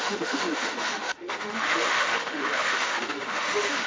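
Cast-iron sole of a Stanley bench plane being lapped on sandpaper over a glass plate: continuous rasping scrape of back-and-forth strokes, with a brief break about a second in.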